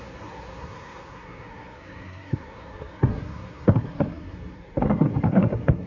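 Distant aerial fireworks shells going off: several separate booms, then about a second of rapid crackling pops near the end.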